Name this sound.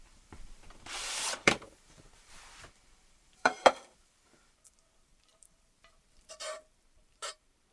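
frying pan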